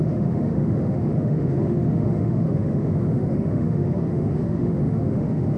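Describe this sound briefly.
Airplane cabin noise heard from inside the cabin in flight: the steady, low rush of the engines and the air streaming past the fuselage.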